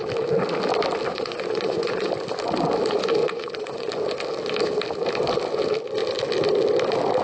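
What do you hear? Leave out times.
Muffled underwater water noise picked up by a submerged camera, with a scatter of small clicks and crackles throughout.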